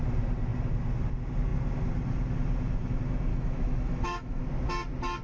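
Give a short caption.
Intercity coach engine and road noise heard from inside the cab, steady and loud.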